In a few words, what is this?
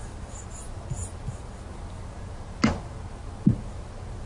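computer mouse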